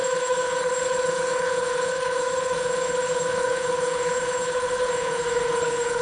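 Electric motors and propellers of a hovering multirotor drone whining steadily, heard close from its onboard camera; the pitch steps down slightly about five seconds in.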